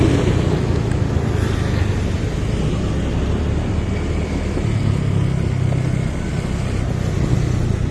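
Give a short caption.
Motorcycle riding through busy town traffic.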